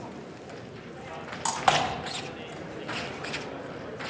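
Sharp clicks and knocks from an épée bout, the two loudest close together about one and a half seconds in, with a few lighter ones after, over voices in a large hall.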